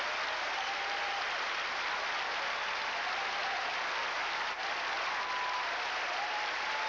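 Large concert audience applauding and cheering, a dense, steady wash of clapping.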